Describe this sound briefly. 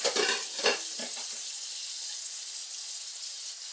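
Cold tap water running steadily into a kitchen sink over frozen chicken thighs.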